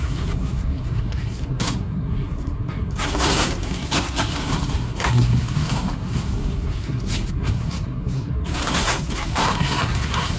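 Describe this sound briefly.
Faucet water running into a deep porcelain utility sink as a plastic basin is rinsed.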